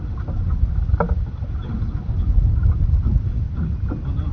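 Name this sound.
wind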